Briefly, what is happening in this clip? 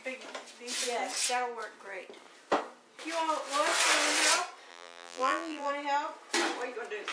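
Voices talking indistinctly in a small kitchen while dishes and cutlery clink at the sink.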